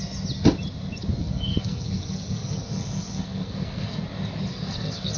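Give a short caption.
Diesel cab-unit locomotives of a freight train running steadily as they approach, a low rumble.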